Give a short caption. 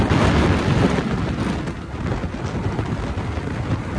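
Motorcycle riding at speed: wind rushing over the microphone with a faint steady engine hum underneath.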